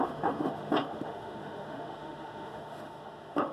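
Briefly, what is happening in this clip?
A tarot deck being shuffled by hand: a run of soft card slides and sharp snaps.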